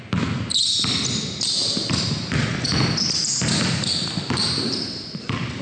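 A basketball being dribbled on a gym's hardwood floor during one-on-one play, with sharp knocks of the ball.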